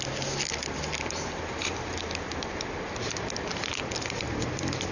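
Plastic wrapper of a Peperami meat stick crinkling and tearing as it is peeled off by hand, a scatter of short sharp crackles, over a faint low hum.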